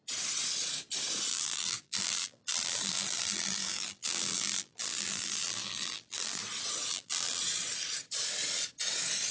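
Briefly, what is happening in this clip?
Air-fed Raptor bed liner spray gun spraying the coating.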